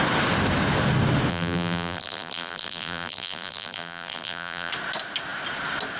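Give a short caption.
Heavy rain with a low rumble of thunder.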